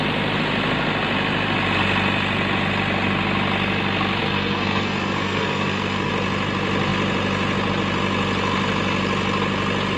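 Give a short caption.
JCB 3DX backhoe loader's diesel engine running steadily as the backhoe digs at a rubber tree's roots and pushes on its trunk.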